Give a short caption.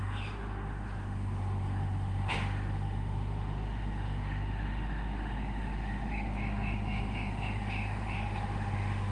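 Hitachi ZX33U mini excavator's diesel engine running steadily as the machine travels on its tracks, with two sharp knocks.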